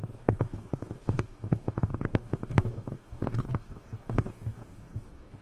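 Footsteps going down steep steel grating stairs: irregular thumps and clanks on the metal treads, about three a second.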